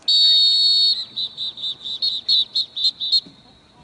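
Referee's pea whistle: one long shrill blast, then about ten quick short blasts, blowing the play dead after a tackle.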